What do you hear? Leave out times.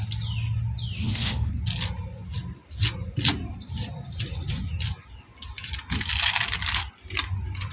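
Crumpled plastic wrapping being crinkled in gloved hands and pressed onto wet spray paint: dense crackling in three longer bursts, with scattered clicks and rustles in between.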